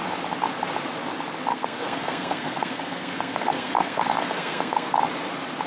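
Steady road noise inside a moving camper van on a wet road, with irregular light taps scattered through it.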